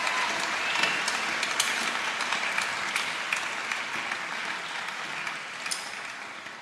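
Audience applause, a dense patter of many hands clapping that gradually thins and dies away.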